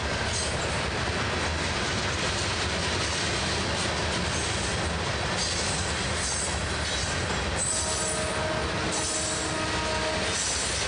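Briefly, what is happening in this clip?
Freight train of hopper and covered hopper cars rolling past at close range, steel wheels clattering on the rails.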